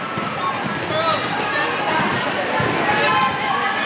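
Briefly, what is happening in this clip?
Volleyball play: sharp hits of the ball among players and spectators calling and shouting.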